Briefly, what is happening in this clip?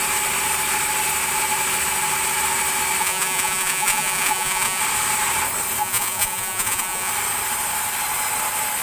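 Large vertical band saw ripping a thick timber slab lengthwise, running with a steady whine over the rasp of the blade in the wood.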